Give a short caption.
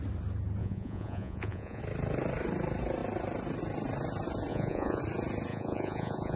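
A rigid inflatable boat's outboard engine runs at sea amid wind noise and indistinct voices.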